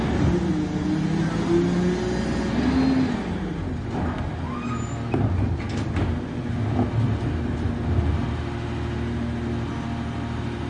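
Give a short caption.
Garbage truck engine idling.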